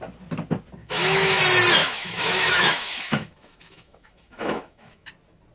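Electric drill driving screws into a wooden drawer front in two short runs of about a second each, with light handling knocks before and after.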